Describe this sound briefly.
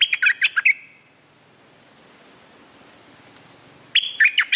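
Bulbul singing.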